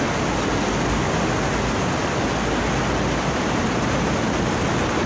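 Fast-flowing river rapids: a steady rush of whitewater.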